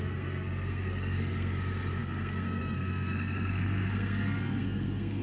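Steady low rumble with a faint, slightly wavering whine above it.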